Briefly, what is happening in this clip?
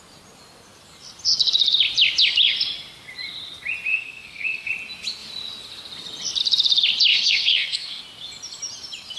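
A songbird singing.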